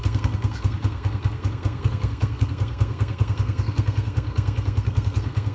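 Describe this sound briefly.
Honda CG 125's air-cooled single-cylinder four-stroke engine idling, a steady, even run of low exhaust pulses.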